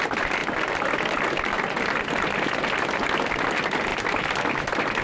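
Roadside spectators applauding runners: steady, dense clapping throughout.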